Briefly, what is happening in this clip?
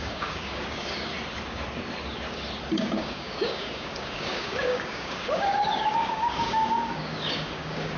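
Outdoor ambience with birds calling faintly and intermittently.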